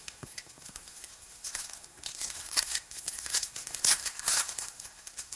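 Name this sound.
card wrapper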